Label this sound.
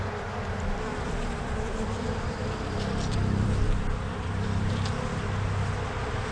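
honeybees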